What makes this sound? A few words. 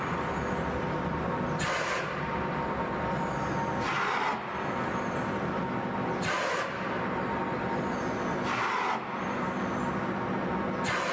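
egg tray machine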